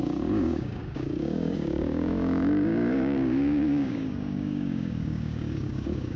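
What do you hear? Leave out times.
KTM dirt bike engine revving up and down as the rider works the throttle and gears along a trail.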